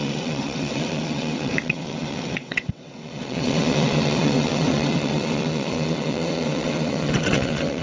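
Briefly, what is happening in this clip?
High-performance powerboat engines running at speed, a steady deep engine note over the rush of wind and water.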